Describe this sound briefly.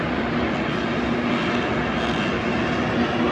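A field of supercross dirt bikes racing around an indoor stadium track, heard from the stands as a steady drone of many engines under the reverberant noise of the crowd.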